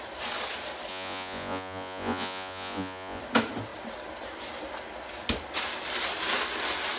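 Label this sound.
plastic bag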